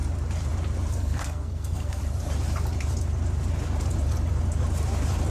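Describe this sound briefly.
Small fishing boat's engine running steadily with a low hum, with light clicks and rustling as the catch is sorted by hand on deck.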